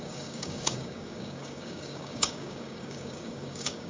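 Ivory pastel pencil being sharpened to a fine point: three short, faint clicks about a second and a half apart over near silence.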